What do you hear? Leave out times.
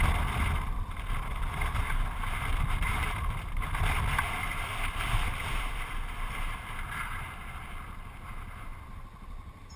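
Wind rushing over the microphone and a Yamaha XT660Z Ténéré's single-cylinder engine running while riding on a gravel road.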